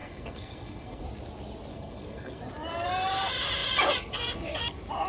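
Chickens calling while they feed: one drawn-out, slightly rising call lasting about a second from around three seconds in, a sharp click just after it, and a shorter call near the end.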